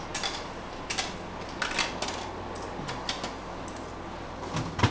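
Vending machine working through a purchase: a string of sharp clicks and clatters from its mechanism, then a heavier thud about five seconds in as the packaged beef tongue drops into the delivery bay. A faint steady machine hum runs underneath.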